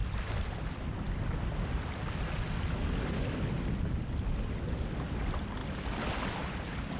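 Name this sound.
waves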